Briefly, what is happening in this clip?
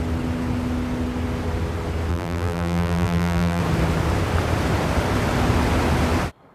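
River rapids rushing: a loud, steady roar of whitewater.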